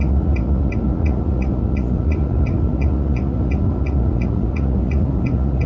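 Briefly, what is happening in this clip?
Steady low rumble of a car in motion, heard inside the cabin through a dashcam microphone, with a faint steady whine and a rapid, even ticking underneath.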